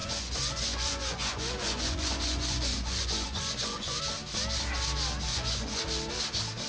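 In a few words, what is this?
scouring pad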